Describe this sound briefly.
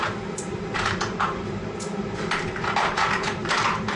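Irregular light clicks and clinks of small metal parts being picked out and handled, like rummaging for small brass fittings, over a faint steady hum.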